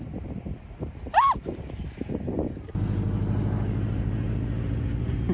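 A short voiced call about a second in, then, from a sudden cut about two and a half seconds in, a car engine running with a steady low drone.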